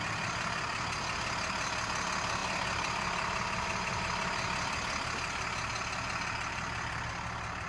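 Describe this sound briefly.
International DT466 inline-six diesel of a 2007 International 4400 dump truck idling steadily.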